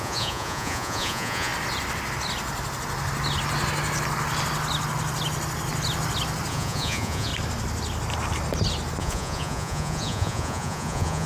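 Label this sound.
bird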